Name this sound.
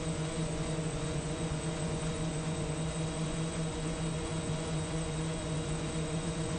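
drone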